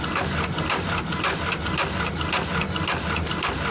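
Epson EcoTank ET-2700 inkjet printer printing a text page: a steady low mechanical hum with regular clicks about twice a second as the print head makes its passes and the paper advances.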